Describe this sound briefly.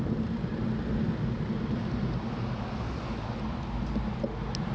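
Wind rumbling steadily on a bicycle-mounted camera's microphone while riding on the road, with a few motor vehicles swishing past.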